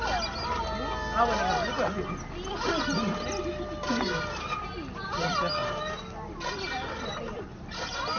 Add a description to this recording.
Ambiance recording from the set: Verano en la Ciudad del Rio.